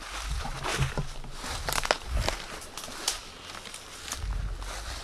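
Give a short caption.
Footsteps walking through brush and undergrowth on a woodland path, an irregular run of rustles and crackles over a low rumble.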